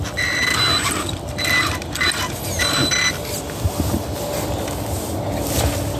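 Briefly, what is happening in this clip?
Axial Ryft RBX10 RC rock bouncer's electric motor and drivetrain whining in bursts as the throttle is worked, the pitch wavering up and down, with tires scrabbling and knocking on rock as it climbs a rock ledge.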